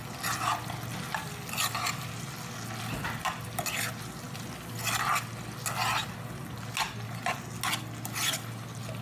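A spoon stirring fried chicken pieces through thick sauce in a non-stick pot: irregular wet scraping strokes with occasional sharp clicks of the spoon against the pan. A faint steady low hum runs underneath.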